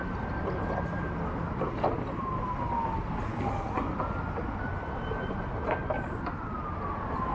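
An emergency vehicle's siren in a slow wail: its pitch climbs, holds, and glides down again, going through about two rise-and-fall cycles of roughly four seconds each. Steady city traffic noise and a few sharp clicks lie underneath.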